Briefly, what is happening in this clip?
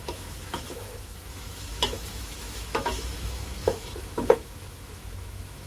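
A wooden spoon stirring frying vegetables in a large pot, knocking against the side of the pot several times, over a steady light sizzle as the vegetables stir-fry on raised heat.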